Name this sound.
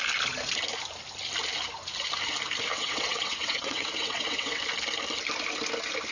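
running water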